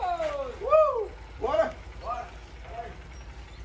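A person's voice giving about five high, wordless calls or yells that swoop up and fall back in pitch, the loudest near the start and about a second in, over a faint steady low hum.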